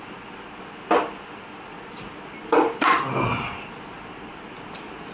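Sharp knocks of things being set down on a tabletop: one about a second in, then two close together about a second and a half later.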